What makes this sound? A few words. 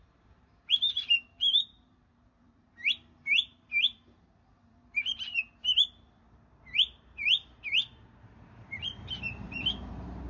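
cockatiel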